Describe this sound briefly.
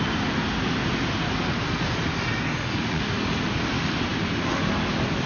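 Steady background hiss with a thin, constant high tone.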